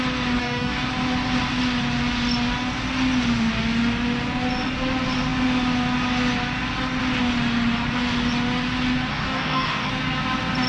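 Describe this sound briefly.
CLAAS Jaguar 940 forage harvester running under load while chopping grass: a loud, steady whine with its pitch dipping briefly a few times.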